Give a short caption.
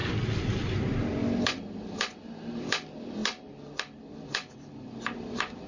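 A low steady hum.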